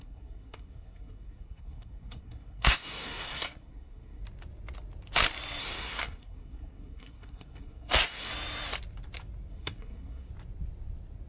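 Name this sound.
power tool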